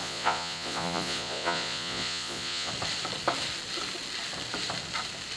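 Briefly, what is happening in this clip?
Wooden spatula stirring and scraping a chicken and onion filling around a hot frying pan, with irregular light scrapes and taps over a steady sizzle of frying oil.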